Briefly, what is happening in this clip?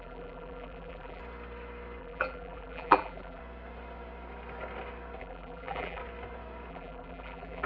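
Electric hand mixer running at a steady speed, its beaters whipping egg-and-sugar batter in a glass bowl.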